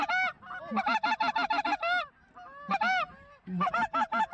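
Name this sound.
goose call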